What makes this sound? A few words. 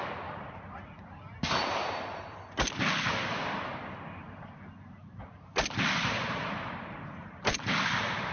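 rifle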